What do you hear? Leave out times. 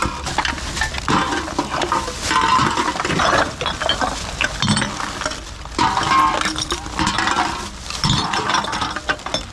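Aluminium drink cans and glass bottles clinking and knocking together, with a plastic bin bag rustling, as gloved hands rummage through a bag of rubbish.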